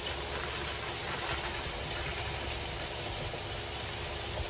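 Steady hiss with a faint hum as cabbage, carrots and cauliflower steam in a wok with a little water, with a few faint clicks of a wooden spatula against the pan.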